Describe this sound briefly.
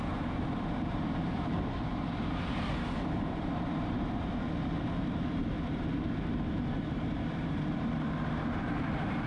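An engine running steadily with a low hum, with several swells of rushing hiss over it and two very brief dips in the sound.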